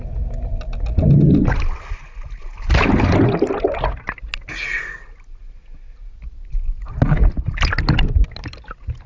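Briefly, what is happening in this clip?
Water sloshing and gurgling around an underwater camera housing, coming and going in uneven surges.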